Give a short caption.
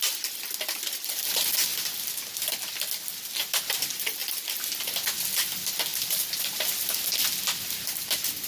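Heavy rain and small hail pattering on the ground and nearby surfaces: a dense, steady run of sharp ticks, with no lulls.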